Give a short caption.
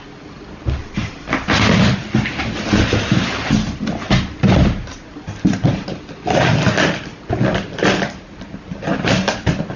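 Handling noise of trainers, a cardboard shoebox and packing paper being moved about.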